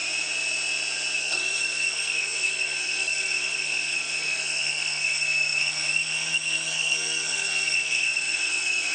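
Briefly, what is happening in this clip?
iRemoco remote-control micro helicopter in flight.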